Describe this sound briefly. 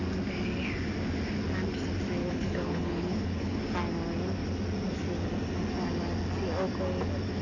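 Steady, loud hum of a jet airliner's cabin, with indistinct voices talking over it.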